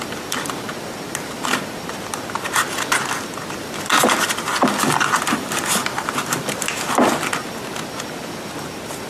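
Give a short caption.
Nylon zip ties being threaded and pulled around a rubber fuel hose and the wiring harness.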